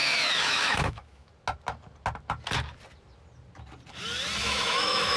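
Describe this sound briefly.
Wooden knocks and clatter as pine boards are handled.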